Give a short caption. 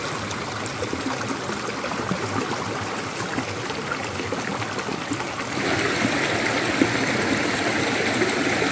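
Shallow rocky stream running over stones, a steady rush of water with a few faint clicks.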